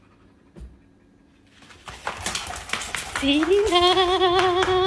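A drawn-out vocal cry that rises in pitch and then holds as a long wobbling note, over a rapid clatter of clicks. Before it the sound is near quiet apart from one soft thump.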